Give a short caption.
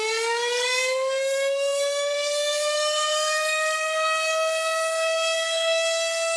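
Darley STH-10 electromechanical tornado siren sounding a short alert test.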